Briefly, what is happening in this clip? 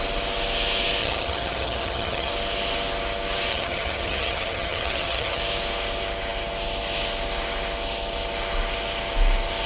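Hot air rework gun blowing a steady hiss of hot air with a faint steady hum beneath it, while it reflows the solder under a controller chip on a USB flash drive's board.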